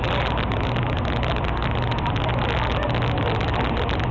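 A ferry boat's engine droning steadily, a low, even hum with no change in pitch, heard on board.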